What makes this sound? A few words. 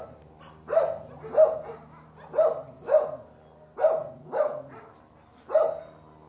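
dog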